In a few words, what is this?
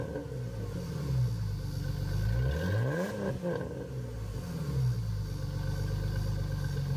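car exhaust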